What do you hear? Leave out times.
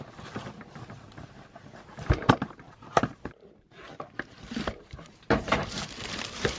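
Handling sounds of a plastic aroma oil diffuser and its box on a hard tabletop.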